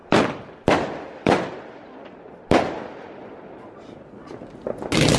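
Four sharp firework bangs from aerial bursts, each trailing off in an echo. About four and a half seconds in, a ground fountain firework starts spraying, with a dense, steady crackling hiss.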